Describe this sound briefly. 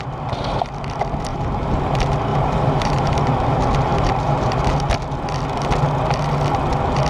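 Steady wind rush and crackle on the microphone of an action camera riding on a road bike in a racing pack, with tyre and road noise underneath.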